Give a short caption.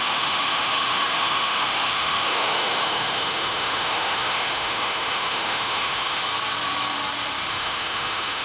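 Band saw running and cutting a pine cant fed on a log carriage: a steady, hissing sawing sound.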